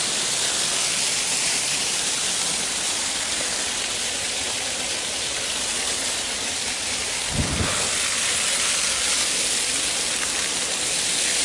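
Steady rushing hiss of a waterfall's falling water, with a brief low thump about seven and a half seconds in.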